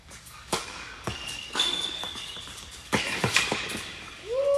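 Indoor hard-court doubles tennis rally: several sharp pops of tennis balls struck by racquets and bouncing on the court, with brief high shoe squeaks. Near the end comes a louder drawn-out tone that rises and then falls.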